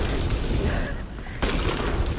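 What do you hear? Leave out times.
Wind rushing over the microphone and the tyres running on the trail as a mountain bike is ridden, with a low rumble throughout and occasional knocks and rattles from the bike over bumps.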